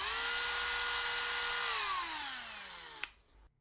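Cordless Dremel rotary tool with a cutoff wheel fitted, running free: its whine rises quickly as it spins up, holds steady for about a second and a half, then falls in pitch as it winds down after switch-off, cutting off about three seconds in.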